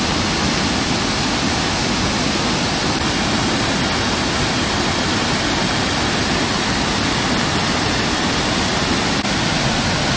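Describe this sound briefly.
Floodwater from heavy rain pouring over a concrete weir and churning through rapids in a swollen canal: a loud, steady rush of white water that does not let up.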